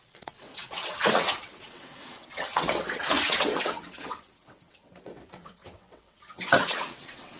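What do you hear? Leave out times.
Bobcats wading and pawing in shallow bathtub water, splashing and sloshing in irregular bursts with short pauses between.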